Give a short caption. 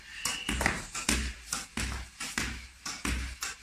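Squash ball being drilled against a wall with a racket.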